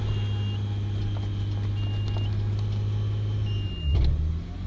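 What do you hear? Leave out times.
Nissan Skyline R32 GTS-T's turbocharged straight-six idling steadily just after starting.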